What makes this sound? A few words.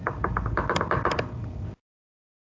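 keys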